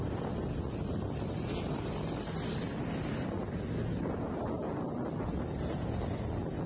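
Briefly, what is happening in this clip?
Steady wind noise buffeting the microphone of a phone carried on a moving vehicle, with a low rumble of vehicle and road noise underneath.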